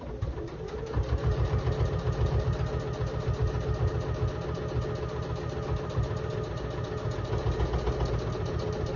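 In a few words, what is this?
sewing machine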